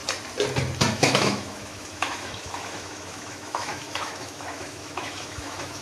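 Spicy potato gravy (rassa) in oil bubbling and sizzling in a metal pan, with a steel spoon stirring and scraping against the pan. The loudest scrapes and knocks come about a second in, followed by lighter strokes.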